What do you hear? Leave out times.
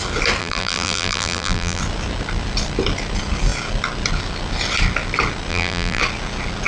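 Origami paper being folded and creased by hand on a tabletop: scattered crisp paper crackles and taps.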